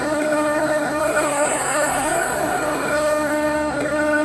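Vevor electric diesel transfer pump running with a steady, even hum while pumping diesel from a barrel into a tractor's fuel tank.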